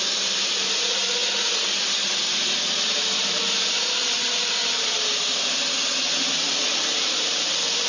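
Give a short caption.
Hydraulic diamond wall saw running, driven by its electric hydraulic power pack, cutting reinforced concrete. It makes a loud, steady hiss with a lower whine that slowly wavers up and down in pitch as the load on the blade changes.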